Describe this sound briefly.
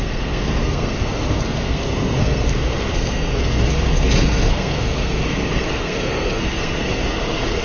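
Car driving on a snow-covered road, heard inside the cabin.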